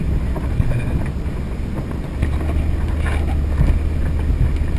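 Hummer H1 driving off-road: a steady low engine and drivetrain rumble with wind noise on the microphone, louder about halfway through, and a single sharp knock about a second in.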